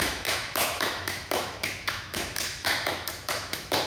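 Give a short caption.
Two people playing a partner hand-clapping game, alternating their own hand claps with palm-to-palm claps against each other's hands.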